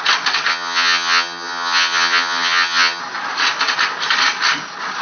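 Battery-powered rotating pond of a Let's Go Fishin' toy game running, its plastic gears clattering in rapid, even clicks, about five a second.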